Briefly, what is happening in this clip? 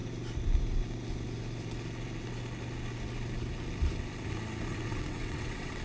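Electric potter's wheel running with a steady motor hum and a high whine as the clay jar turns.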